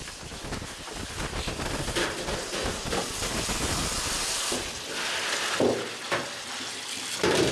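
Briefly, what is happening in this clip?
Tap water runs into a bowl of sliced duck meat while hands work and splash it clean.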